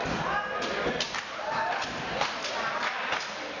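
Jiu-jitsu belts lashing a newly promoted student's back in a belt gauntlet: an irregular string of sharp smacks and thuds, over the voices of the group.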